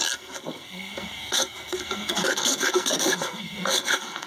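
Hand-held saw blade cutting through a plastic bottle: irregular rasping strokes, with a quieter pause of about a second near the start.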